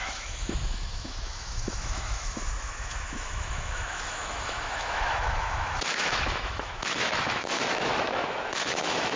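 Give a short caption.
Tropic Eagle 41 firework battery, a 25-shot cake, firing.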